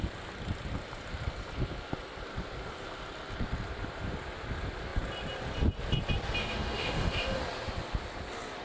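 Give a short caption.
Yamaha YBR 125 motorcycle under way: its single-cylinder engine running steadily, mixed with wind buffeting the camera microphone and surrounding traffic.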